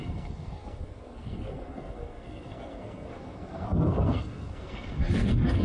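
Wind buffeting the microphone: a steady low rumble with two louder bursts, about three and a half seconds in and near the end.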